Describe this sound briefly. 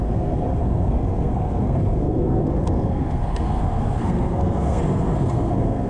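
Steady, loud low rumble of vehicle noise.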